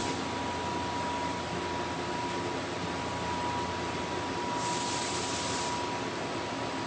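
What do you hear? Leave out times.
Steady running hum of machine-shop equipment, motors and fans, with a thin steady whine.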